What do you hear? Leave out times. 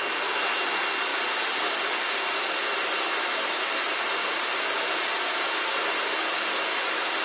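Ridgid R4516 10-inch, 15-amp jobsite table saw switched on and free-running with no cut, its motor and blade making a loud, steady rush that reads right at 100 dB on a sound level meter.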